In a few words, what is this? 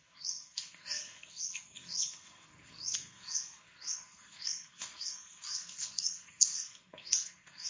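chirping animal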